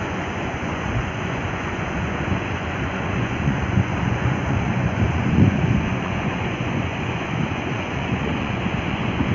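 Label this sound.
rushing water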